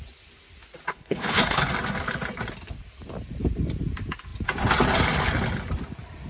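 1979 Johnson 15 hp two-cylinder two-stroke outboard being started cold without choke. It fires about a second in and keeps running, with two brief dips in the sound.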